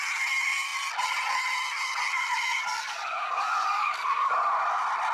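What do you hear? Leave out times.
Coffeemax espresso machine's steam wand frothing milk in a small stainless steel cup: a loud, steady hissing screech, a noise that is normal for frothing.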